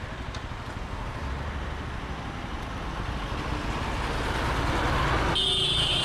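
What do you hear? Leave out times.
Bajaj Pulsar NS200's 200 cc triple-spark single-cylinder engine running on the move in traffic, with road noise.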